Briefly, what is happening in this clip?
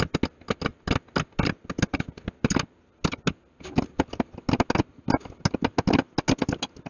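Metallic clicking and scraping as a stainless steel supply line's compression nut is threaded onto a chrome angle stop valve and turned with a wrench.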